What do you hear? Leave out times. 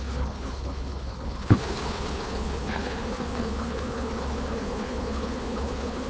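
Honeybees buzzing steadily around an open hive.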